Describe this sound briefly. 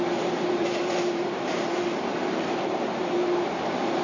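Inside a JR 115 series electric train's motor car running at steady speed: the even hum and whine of its MT54 traction motors and gearing over the rumble of wheels on rail, the whine holding one pitch, with a few rail-joint clicks.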